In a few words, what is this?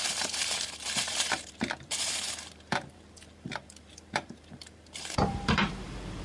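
knife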